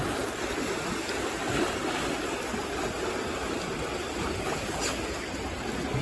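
Sea water washing and lapping at the shore, with some wind: a steady hiss of water noise.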